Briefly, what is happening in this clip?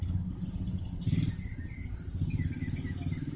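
Motorbike engine running at a steady pitch.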